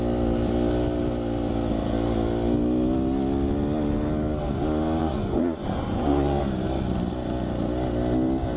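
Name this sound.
dirt bike engine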